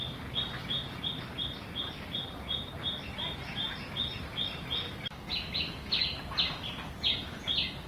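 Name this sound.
bird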